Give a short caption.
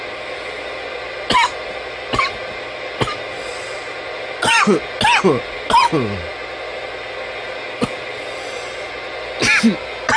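A man coughing in repeated fits: clusters of two to four coughs separated by single coughs and short pauses.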